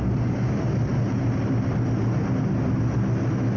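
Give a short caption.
C-130H Hercules turboprop engines running steadily: a droning propeller hum with a thin high turbine whine above it.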